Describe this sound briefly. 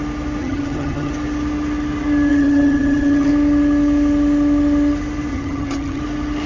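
Tractor engine running steadily, heard from inside the cab, with a steady whine over a low rumble.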